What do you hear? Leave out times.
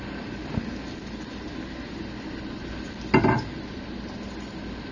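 Sliced onions frying in hot oil in a stainless steel pot: a steady sizzle.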